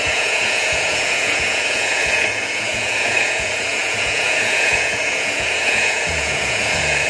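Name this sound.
hand mixer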